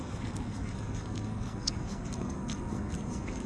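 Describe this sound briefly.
Orange-and-white cat being stroked close to the microphone: a steady low purr, with many small clicks and rasps as it rubs its face against the hand and licks it with its rough tongue.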